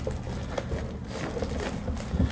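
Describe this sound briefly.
Packing material rustling and crinkling as a car door kit is pulled out of its box.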